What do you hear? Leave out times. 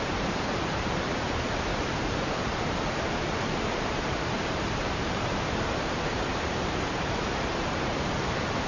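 Television static: a steady, even hiss that holds without a break.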